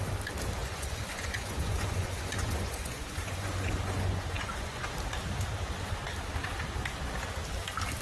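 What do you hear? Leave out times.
Strong wind buffeting the microphone, a low gusting rumble, with scattered faint ticks and clicks.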